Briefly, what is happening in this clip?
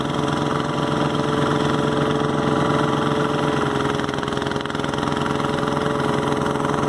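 Engine-driven portable rice thresher running steadily while bundles of rice stalks are fed into its drum and the straw and chaff are blown out.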